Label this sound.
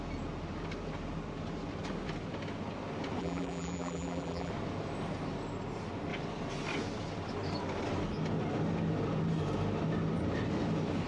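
truck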